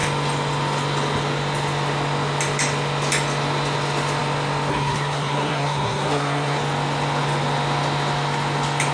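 Steady appliance hum running throughout, with a handful of short sharp clicks of a knife striking a plate as garlic is chopped, the loudest near the end.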